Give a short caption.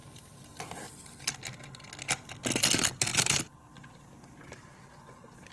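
Hard plastic toy playset being handled: scattered clicks and clatter as a die-cast toy fire truck is set on the plastic track.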